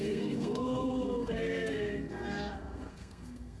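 A group of voices singing a hymn without instruments, holding long notes together. The singing is fullest in the first two seconds and trails off before the end.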